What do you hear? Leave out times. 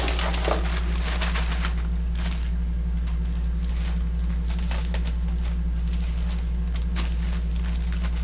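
Bagged ice cubes poured into an empty plastic Igloo ice chest, clattering and rattling against the liner and each other.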